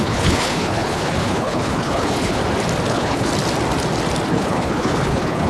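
Steady wash of choppy sea water lapping around the pier's pilings.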